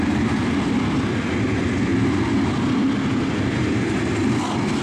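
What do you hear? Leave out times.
Freight train of stake flat wagons loaded with pipes rolling past close by: a steady, unbroken noise of steel wheels running on the rails.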